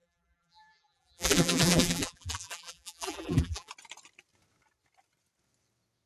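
A pigeon's wings flapping close to the microphone in two loud rustling bursts, the second about a second after the first.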